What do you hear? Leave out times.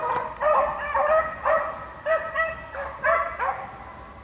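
A pack of beagles baying in full cry while running a rabbit, many voices overlapping.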